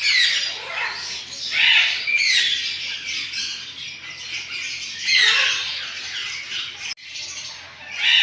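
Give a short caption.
Parrots chirping and squawking, with many overlapping shrill calls and falling whistles.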